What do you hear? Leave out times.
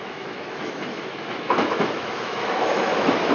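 KTR001-series Tango Explorer diesel multiple unit pulling into the station, growing steadily louder as it comes alongside the platform.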